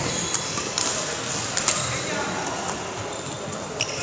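Badminton rackets striking shuttlecocks and shoes hitting the court floor: a string of irregular sharp clicks and knocks, with voices in the background.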